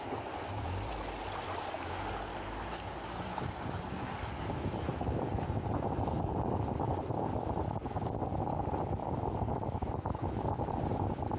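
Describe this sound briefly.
Four-wheel drive climbing a rocky track: engine and tyres working over the rough ground, with wind buffeting the microphone held out of the side window.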